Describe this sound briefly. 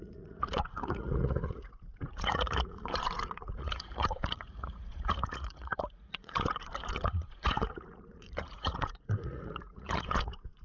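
Water gurgling and sloshing around a pole-mounted action camera as it dips under and breaks the surface, with irregular splashes.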